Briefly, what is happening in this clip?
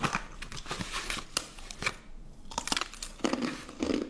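Close-up crunching of hard blue ice blocks being bitten and chewed: dense, irregular cracking bites.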